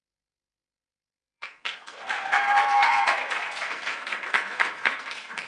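A small group clapping, starting about one and a half seconds in and fading out near the end, with a short cheer from one voice about a second after the clapping begins.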